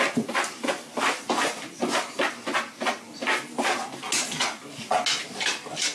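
A dog's claws scraping and pawing at a mat, in a quick, uneven run of scratches about three a second.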